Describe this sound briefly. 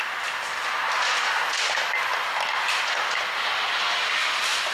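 Metal gears clicking and clinking against each other and the shafts as they are wiggled into line inside a Hobart A200 mixer gearbox, over rustling handling noise.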